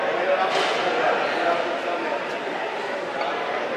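Indistinct voices over the steady murmur of an arena crowd, with a faint knock under a second in.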